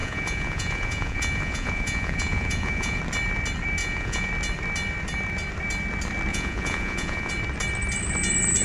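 Level-crossing warning bell ringing rapidly, about four to five strikes a second, over a steady low rumble as the train approaches. A high steady whine comes in near the end.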